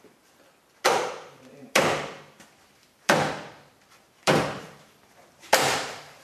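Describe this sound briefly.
Six hard hand blows on a plastic bumper pad, pressing its tabs down into the chrome rear bumper of a 2002 GMC Sierra.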